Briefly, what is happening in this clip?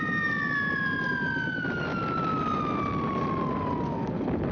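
Steady low rumbling with two long whistling tones over it.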